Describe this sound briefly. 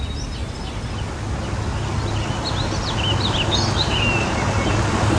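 Outdoor ambience fading in from silence: a steady low background rumble with scattered small birds chirping, growing gradually louder.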